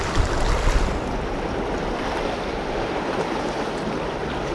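Sea water washing and lapping over shoreline rocks, a steady wash. A low rumble rides over it in the first second.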